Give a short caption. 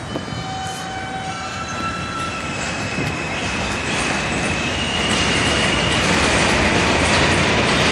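Elevated subway train passing on the el.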